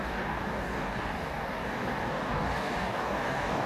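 Container wagons of a freight train rolling past, a steady noise of steel wheels running on the rails.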